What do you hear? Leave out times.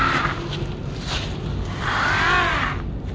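Gritty scraping and crunching of sand as a small plastic toy bulldozer is pushed through it by hand, in three longer bursts.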